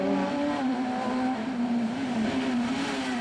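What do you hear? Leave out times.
Rally car engines revving high and accelerating hard through the gears, one car after another.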